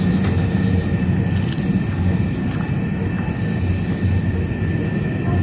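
Night insects trilling steadily in a high, even pulse, with faint rustling of a plastic bag being handled a few times.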